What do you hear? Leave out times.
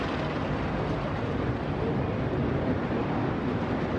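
Lightning Racer's train of cars running over the wooden coaster track, a steady loud rattle and rumble of wheels on the wood structure.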